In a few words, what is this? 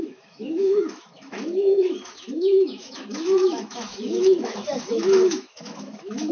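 pigeon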